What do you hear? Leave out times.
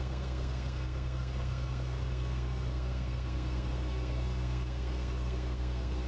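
Single-engine floatplane's engine and propeller running steadily in cruise flight, a deep even drone heard from inside the cockpit.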